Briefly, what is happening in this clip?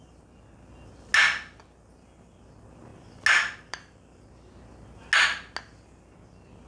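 Tok Sen massage.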